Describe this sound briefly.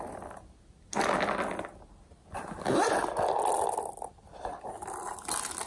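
Metal zipper on a pink ice-cream-cone pouch being pulled along its track in about five separate strokes with short pauses.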